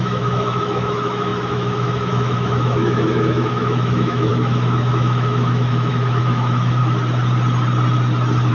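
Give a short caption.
Steady machine hum, low and even, with a thin high whine above it.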